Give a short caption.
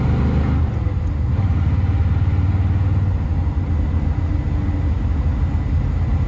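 1969 Chevrolet Corvette C3's V8, heard from inside the cabin while driving.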